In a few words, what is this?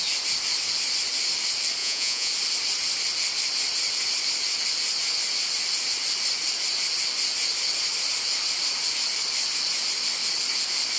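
cicadas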